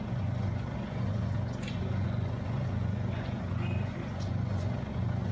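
Steady low hum that swells and fades slightly in loudness, with a few faint taps and leaf crinkles as marinated sardines are laid on a banana leaf.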